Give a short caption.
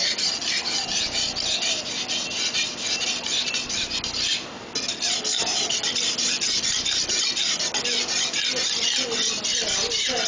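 Kitchen knife blade being stroked rapidly back and forth on a wet whetstone, a steady rhythmic rasping scrape.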